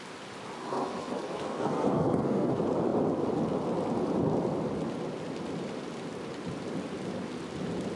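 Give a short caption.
Thunderstorm: steady rain with thunder.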